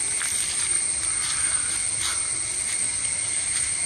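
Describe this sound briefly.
Steady, high-pitched insect chorus, a continuous chirring that holds unbroken over a soft background hiss.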